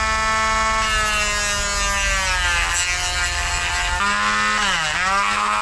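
Dremel rotary tool whining steadily as it grinds off the small locating ball on a motorcycle kill-switch housing, its pitch dipping twice, about two and a half and five seconds in.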